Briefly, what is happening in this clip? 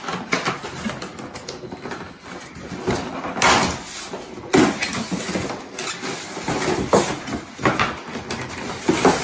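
Cardboard box being opened by hand: tape strips pulled off and cardboard flaps scraping and folding open, a stream of rustles with several sharp snaps and knocks.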